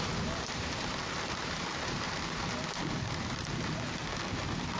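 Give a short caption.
Heavy rain pouring down onto pavement, parked cars and trees: a steady hiss flecked with individual drops.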